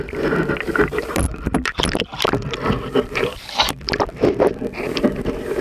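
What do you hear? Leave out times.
Handling noise from an underwater camera being plunged into lake water and moved about: irregular muffled knocks and scrapes against its housing, with water sloshing.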